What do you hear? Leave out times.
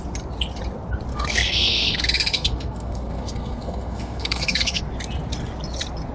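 Small backyard songbirds chirping over and over.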